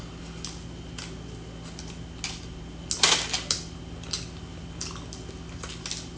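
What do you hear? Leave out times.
Eating sounds: scattered short clicks and crackles of chewing and of a raisin scone being pulled apart by hand.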